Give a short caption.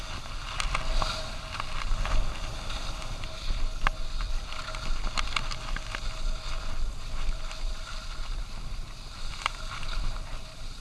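Skis sliding and scraping over a groomed, corduroy-textured snow piste on a downhill run. Irregular sharp clicks and knocks come through over a steady hiss, with a low rumble of wind on the body-worn camera's microphone.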